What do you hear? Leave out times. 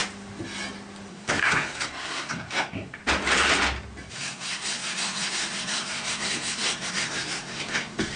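A cloth rubbing and wiping over aluminium parts, degreasing them with wax and grease remover, with scattered sharp knocks and clunks.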